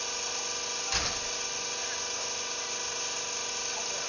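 Sulzer-engined ND2 diesel-electric locomotive giving off a steady, even mechanical drone. One short thump sounds about a second in.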